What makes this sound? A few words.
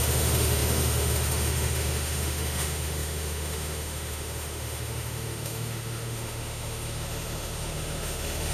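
car engine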